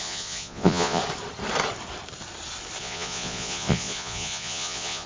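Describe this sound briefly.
Dry cauliflower seed pods being rubbed between bare hands in a plastic tub to thresh out the seed: a dry rustling and crackling, with a couple of soft knocks.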